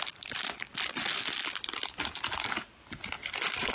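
Clear plastic bag around a squishy toy crinkling as it is handled, in irregular rustles with a brief quiet moment about three seconds in.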